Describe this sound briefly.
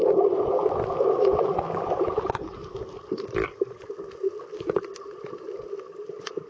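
Underwater sound picked up by a submerged camera.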